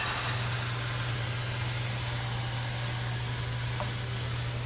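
Thin pandan crepe batter sizzling as it hits a hot, oiled frying pan and is swirled to spread it. The hiss starts suddenly just after the start and slowly eases off.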